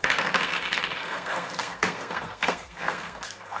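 Clinking and rattling as a strand of thin wire fairy lights and its small battery box are handled, with a rustle at the start and several short sharp clicks in the second half.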